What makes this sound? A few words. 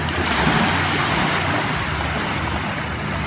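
surf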